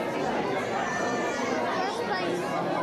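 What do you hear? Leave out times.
Chatter of many people talking at once in a large hall.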